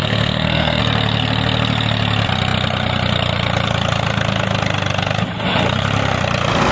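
Tractor engine running steadily at low revs, with a short dip about five seconds in.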